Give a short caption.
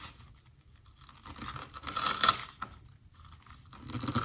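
A Benchmade Mini Crooked River knife's S30V blade sawing through 3/4-inch manila rope, the fibres tearing in a series of strokes with short pauses between them.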